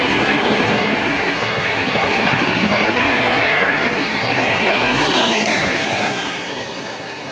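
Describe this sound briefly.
An express passenger train passing through the station at speed.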